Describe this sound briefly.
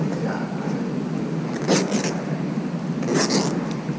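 Wet cloth bag being pulled and worked open by gloved hands.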